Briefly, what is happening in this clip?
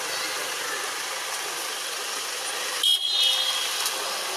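Steady outdoor background of distant vehicles and faint voices, with a couple of brief sharp clicks.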